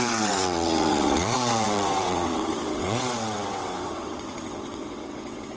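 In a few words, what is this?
two-stroke engine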